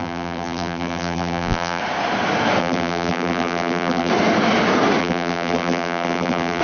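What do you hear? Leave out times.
Southern Class 377 Electrostar electric multiple unit running in along the platform.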